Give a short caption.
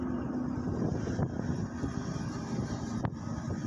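Motorcycle engine running on the move, with wind buffeting the microphone.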